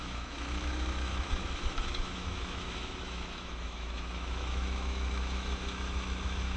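Off-road go-kart's small engine running steadily under way through its torque converter, with a heavy gusting wind rumble on the helmet-mounted microphone.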